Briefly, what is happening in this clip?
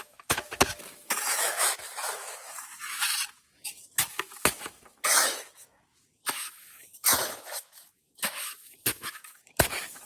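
Compact snow shovel digging into and scraping through packed snow.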